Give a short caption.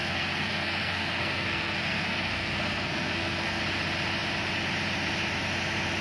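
Japanese-built KiHa 183 diesel multiple unit idling at a standstill: a steady hum with low even tones.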